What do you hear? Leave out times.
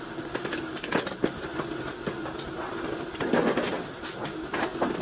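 Hand-lever bench shear cutting thin stainless steel sheet: repeated sharp clacks and metallic rattles of the blade and the flexing sheet, over a steady machine hum.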